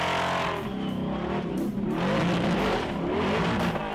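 Off-road buggy engine revving hard under load as it climbs a steep sand hill. Its pitch rises at first, then wavers rapidly up and down as the throttle works.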